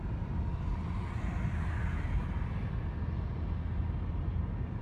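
Steady road noise inside a moving car's cabin: engine and tyres on a wet highway, with a brief swell of hiss about a second in.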